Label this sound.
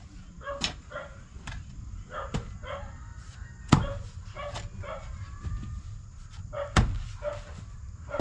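knocking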